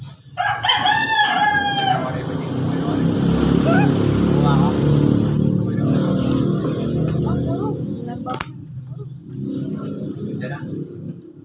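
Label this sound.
rooster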